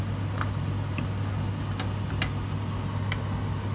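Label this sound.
spoon on pan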